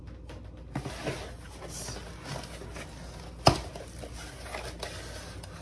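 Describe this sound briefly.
Cardboard shipping box being opened by hand.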